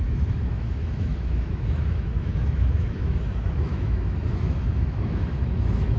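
Freight cars rolling past on the rails: a refrigerated boxcar, a tank car and covered hoppers, making a steady low rumble.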